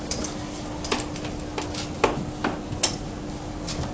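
Whiteboard eraser wiping across a whiteboard, heard faintly as soft rubbing with a scattered series of light, irregular taps and clicks, over a low steady hum.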